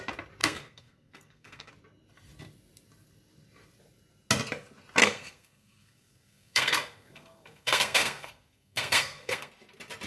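A plate and a non-stick pan knocking and clattering together as the plate is laid face-down on the pan, the pan is turned over onto it to turn out an omelette, and the pan is lifted off. There are a couple of knocks near the start, then a cluster of louder knocks from about halfway on.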